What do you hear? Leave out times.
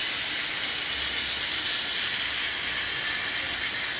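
Small DC gear motors of a home-built Arduino robot car whirring as it drives and turns on a tile floor.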